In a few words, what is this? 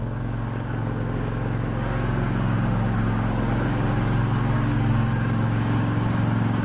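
lawn mower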